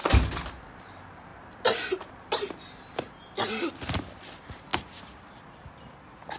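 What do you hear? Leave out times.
A boy coughing and gasping in several harsh bursts, acting out a fit of breathlessness as an asthma patient.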